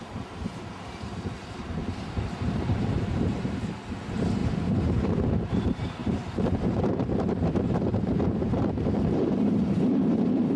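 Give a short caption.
Wind buffeting the camcorder microphone high on a tower lookout gallery.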